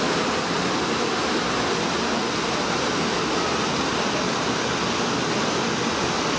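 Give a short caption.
Small waterfall cascading over rocks into a pool: a steady rush of water.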